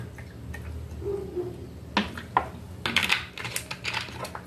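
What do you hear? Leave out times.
Grape juice poured from a plastic bottle into a glass.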